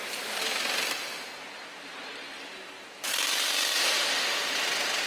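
Multi-needle embroidery machine stitching: rapid, regular needle strokes in two bursts, a short one about half a second in and a louder one around three and a half seconds in, quieter running in between.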